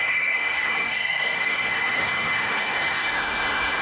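A hand-rung race bell signalling a prize sprint lap. It is struck at the start and again about half a second in, and its metallic ringing slowly dies away. Over the second half a rushing noise builds as the field of racing bikes passes.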